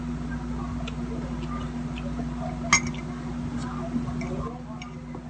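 A metal spoon clinks once, sharply, against a ceramic coffee mug about three seconds in, with a few light ticks around it, over a low steady hum.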